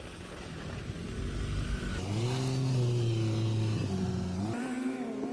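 A motor vehicle engine running with a steady pitch that shifts abruptly twice, after a couple of seconds of even hiss.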